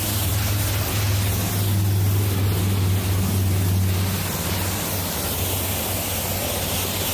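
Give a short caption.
Self-serve car wash pressure wand spraying water onto a car's bodywork: a loud, steady hiss over a low hum.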